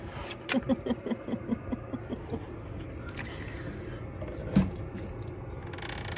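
Dog whining in a quick run of short whimpers, eager to give chase, with a single thump about four and a half seconds in.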